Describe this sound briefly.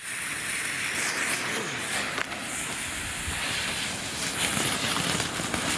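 Ground-novelty fireworks shaped like toy tanks, spewing sparks and flame with dense crackling, hissing and small pops. A quieter fizz comes first.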